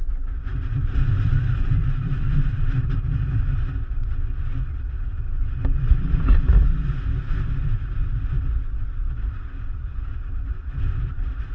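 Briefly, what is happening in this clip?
Emergency vehicle siren wailing.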